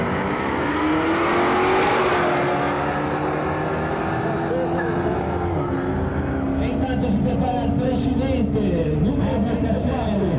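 Two drag-racing cars launching off the start line at full throttle, their engines rising in pitch as they pull away. The sound is loudest about one and a half to two and a half seconds in, then eases as the cars run off down the strip.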